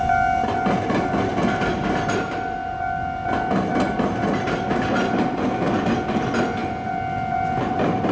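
Iyotetsu suburban electric train rolling across a level crossing, its wheels clattering in quick clicks over the rail joints of the crossing and the tram-line diamond crossing from about half a second in. Over it the level crossing's warning bell rings in a steady tone.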